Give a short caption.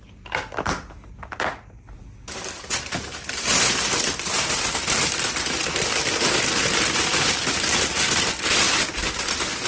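A few sharp clicks of a food container lid being snapped shut.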